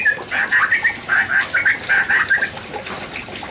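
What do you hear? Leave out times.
Grey butcherbird singing.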